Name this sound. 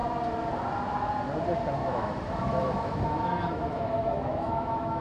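car horn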